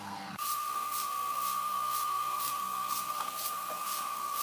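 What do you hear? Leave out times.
Sawmill machinery running with a steady high whine.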